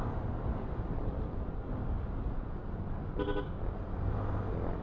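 Steady wind rush and engine noise from a motorcycle in motion. A single short horn beep sounds about three and a half seconds in.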